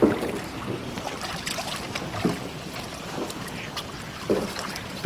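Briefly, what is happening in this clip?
Shallow lake water sloshing and splashing irregularly as a plastic tub is dipped and tipped out in knee-deep water, emptying young pike into the lake.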